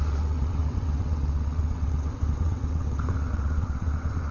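Harley-Davidson Dyna's Twin Cam V-twin, with a Bassani Road Rage 3 exhaust, running steadily under way with a deep, even exhaust note.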